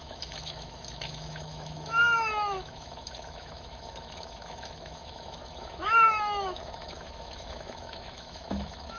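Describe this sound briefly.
Domestic cats being bathed, meowing.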